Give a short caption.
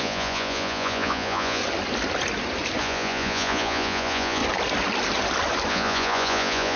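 Shallow creek water running and trickling steadily over pebbles and stones.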